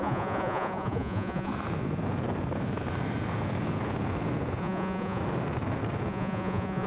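Steady wind buffeting the microphone over the road and engine rumble of vehicles travelling at speed.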